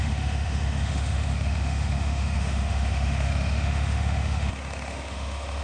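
Vintage Fordson Dexta tractor's diesel engine running steadily under heavy load as it labours to pull a small two-furrow plough through wet, sticky soil. The sound drops noticeably in level near the end.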